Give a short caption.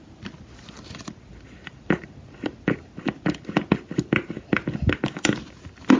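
Plastic lotion pump bottle pressed over and over, squirting lotion onto a slime.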